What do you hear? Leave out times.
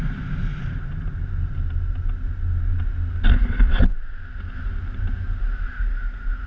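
Airflow buffeting the microphone of a pole-mounted GoPro Hero3 during a paraglider flight.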